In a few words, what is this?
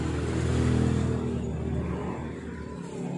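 vehicle engine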